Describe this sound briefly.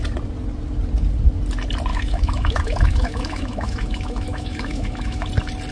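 Rain dripping and rainwater trickling, with dense, irregular drips throughout.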